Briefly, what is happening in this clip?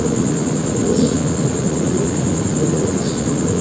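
Rice, beef and yakhni stock boiling in a pot.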